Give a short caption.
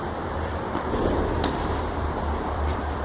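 Tennis racket strikes on the ball in a rally.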